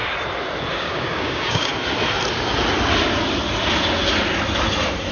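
Airbus A400M Atlas flying low past, its four turboprop engines and propellers making a loud, steady drone that builds to its loudest about halfway through as the aircraft comes overhead, then eases slightly near the end.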